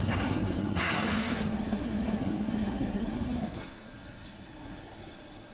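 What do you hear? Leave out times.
Aston Martin DBX engine running steadily with a few brief whooshes.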